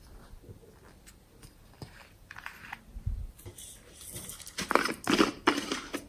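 A red plastic slime container being handled: a few faint clicks, then a run of crinkly scraping and rustling of plastic, loudest over the last few seconds.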